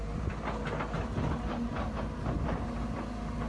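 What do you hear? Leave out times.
Sumitomo hydraulic excavator's diesel engine running steadily under load, with rocks knocking and clattering against the steel bucket as it digs and rakes through stony ground.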